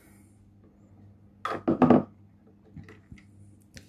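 A few faint, light clicks and taps of a plastic speedometer assembly being handled and turned in the hand, in the second half, with a short murmured sound just under two seconds in.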